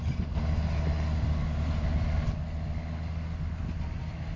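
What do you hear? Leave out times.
John Deere 6920 tractor's six-cylinder diesel engine running under load as it pulls an air seeder.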